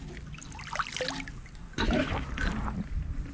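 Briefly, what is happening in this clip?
Water splashing at the side of a boat as a hooked fish and a wire fish basket are handled at the surface, with light metallic rattling from the basket.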